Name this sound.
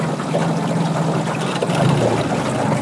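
outboard motor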